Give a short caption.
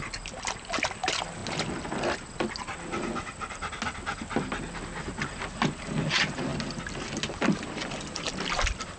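Dogs panting.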